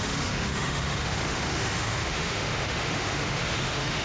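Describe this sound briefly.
Steady city road traffic: the hum and hiss of passing cars and motorbikes.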